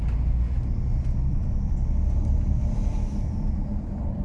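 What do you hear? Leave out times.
Steady low rumble of a road vehicle's engine and tyres, heard from inside the cab as it drives along.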